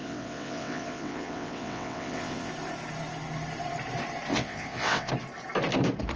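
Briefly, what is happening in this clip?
A toilet flushing: water rushes into the bowl and runs on steadily.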